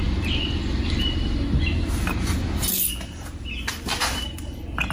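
Steel mower blade handled on a cone-type blade balancer: a few light metal clicks and knocks in the second half as it is shifted and lifted off. Under it a low steady hum that drops about halfway, and short high chirps in the first half.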